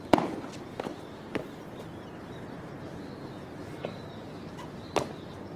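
Body percussion: a handful of sharp slaps and stamps at uneven intervals, the loudest about half a second in, then two lighter ones in the next second and two more near the end.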